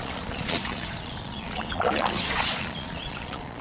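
Mirror carp splashing at the surface as it is drawn over a landing net, in short bursts of water splashing about a second in and again around the middle.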